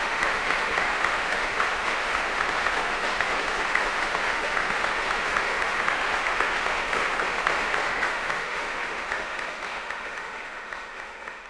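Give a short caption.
Concert audience applauding steadily.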